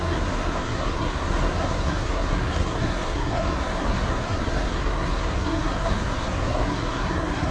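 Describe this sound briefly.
Walt Disney World monorail cruising, heard from inside the cabin: a steady low rumble with a constant motor whine over it.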